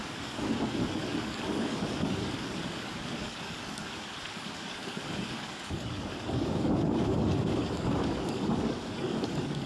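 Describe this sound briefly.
A real thunderstorm.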